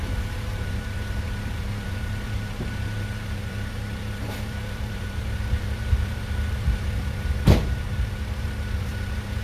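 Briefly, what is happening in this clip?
Volvo XC60 idling with a steady low hum.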